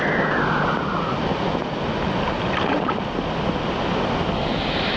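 Water sloshing around a swimmer in a cave pool, heard as a steady low rushing rumble with wind buffeting on the microphone.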